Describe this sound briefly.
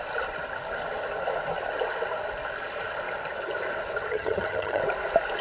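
Swimming-pool water heard from a microphone underwater: a steady, muffled hiss and gurgle, with a few scattered sharp knocks and clicks.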